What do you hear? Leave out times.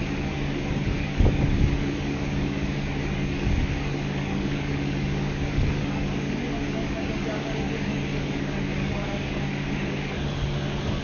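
Steady mechanical hum of a running fan-like machine, with a few brief knocks and handling noises.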